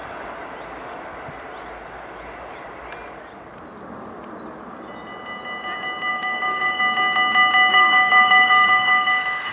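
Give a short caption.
Dutch electric multiple unit passing at speed.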